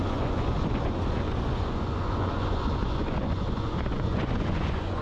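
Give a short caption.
A car driving along steadily: a constant low drone of engine and tyre noise with rushing wind.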